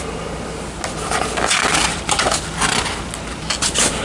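A page of a large hardcover picture book being turned: paper rustling and flapping in a string of short bursts, loudest a little under two seconds in.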